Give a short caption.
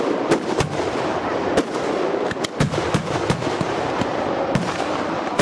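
Pyrotechnics going off.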